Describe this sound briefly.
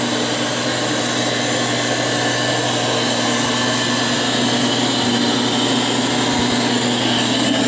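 Midea M6 robot vacuum running steadily, a continuous motor and suction-fan whir.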